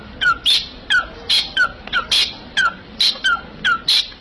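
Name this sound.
parrot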